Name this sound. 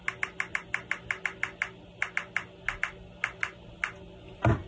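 metronome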